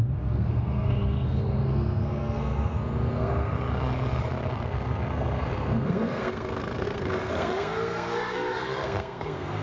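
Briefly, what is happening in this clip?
Two drag cars, one of them a Ford Mustang, with their engines running loud at the starting line, revs rising and falling.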